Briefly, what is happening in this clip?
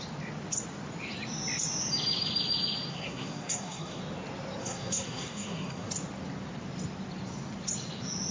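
Bird calls and sharp chirps.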